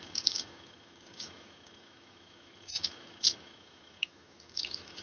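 Gold-tone metal chain necklace links clinking softly as the necklace is handled, in a few short scattered jingles with a denser run near the end.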